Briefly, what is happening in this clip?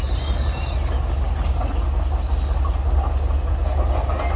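Outdoor farm ambience: a steady low rumble with a few short, high bird chirps.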